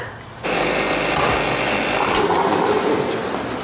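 Drinks vending machine running, a steady mechanical whir with a thin high whine that starts suddenly about half a second in, with a sharp click a little later.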